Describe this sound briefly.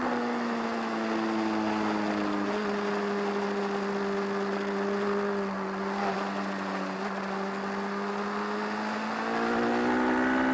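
Onboard sound of a 1170 cc P&M Kawasaki inline-four race motorcycle held at high revs on a circuit.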